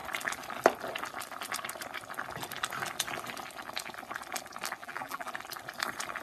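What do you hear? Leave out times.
Thick tomato and coconut-milk stew bubbling at a simmer in a metal pot, with many small popping bubbles and a spoon stirring through the sauce.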